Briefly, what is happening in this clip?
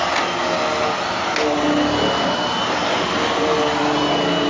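Hushtone upright vacuum running on its low power setting, vacuuming olefin carpet; its motor hum wavers slightly in pitch as it works. A few sharp knocks sound over it.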